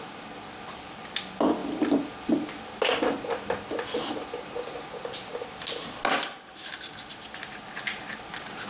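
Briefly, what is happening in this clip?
Handling of a Kinder Surprise egg's yellow plastic capsule: scattered clicks and taps.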